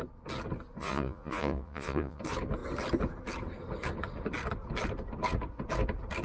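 Socket ratchet wrench clicking in a steady run of short strokes, about three a second, as a bolt is worked loose.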